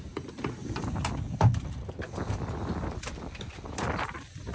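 Sportfishing boat at sea: a low rumble with scattered knocks and clicks, the loudest a thump about one and a half seconds in.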